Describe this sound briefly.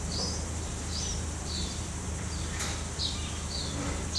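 Outdoor wildlife sounds: many short, repeated bird chirps over a steady high-pitched insect buzz.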